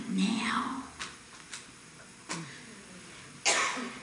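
A woman's voice speaking softly, partly whispered. Then comes a quieter lull with a few faint clicks, and a short, breathy rush of air near the end.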